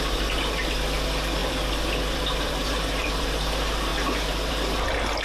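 Water running steadily down a reef aquarium's main drain line into the sump, with a low steady hum underneath. The drain's gate valve is being turned back to quiet the drain's gurgling.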